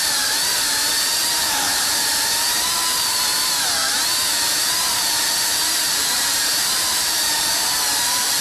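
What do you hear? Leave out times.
Cinewhoop FPV quadcopter's brushless motors and ducted propellers whining steadily in flight, heard through the onboard camera's microphone. The pitch wavers up and down as the throttle changes.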